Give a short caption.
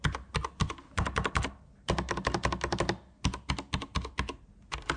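Simulant Amiga-style mechanical USB keyboard being typed on.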